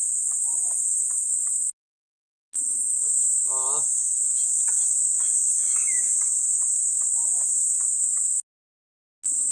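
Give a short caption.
Steady, high-pitched chirring of an insect chorus, the loudest sound throughout, with faint short calls and a small falling chirp underneath.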